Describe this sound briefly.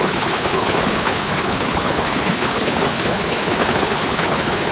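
Rain falling.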